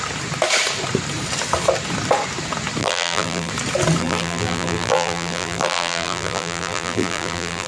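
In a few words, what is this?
machete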